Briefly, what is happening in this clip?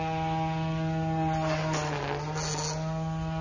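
Battery-powered string trimmer motor whining steadily, its pitch sagging and climbing back again and again as the trigger is released and squeezed. Each release lets the auto-feed head pay out more line. Short sharp ticks from the spinning line striking the edging.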